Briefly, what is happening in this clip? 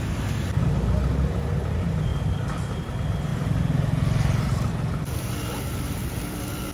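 Steady low rumble of motor noise, like passing street traffic.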